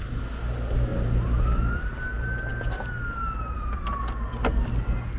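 Emergency vehicle siren wailing: a single tone that climbs a little over half a second in, then slowly falls away and starts to rise again just after the end. Underneath runs a steady low rumble, with a few light clicks.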